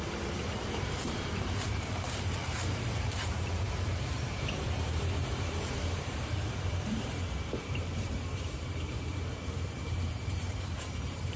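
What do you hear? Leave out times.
Roadside food stall ambience: a steady low rumble with a hiss over it, and a few scattered clicks and knocks of utensils.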